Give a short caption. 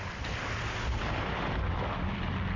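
SUVs driving slowly along a muddy trail, engines running at low speed and tyres splashing through puddles.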